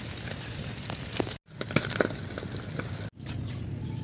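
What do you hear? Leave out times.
Open wood fire crackling, with scattered sharp pops and the sizzle of rats singeing on skewers over the flames. The sound breaks off abruptly several times at cuts.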